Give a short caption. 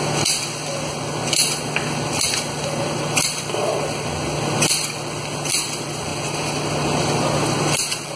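Small pruning scissors snipping through the roots of a pepper-plant seedling as its root ball is thinned out.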